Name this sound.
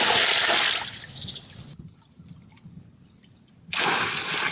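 water splashing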